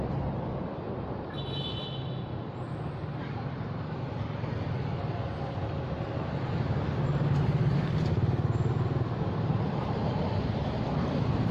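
Road traffic passing, a steady rumble that grows louder about seven seconds in.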